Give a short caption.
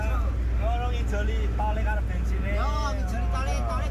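Steady low drone of an Isuzu Panther's engine and tyres heard from inside the cabin while driving, with men's voices talking over it throughout.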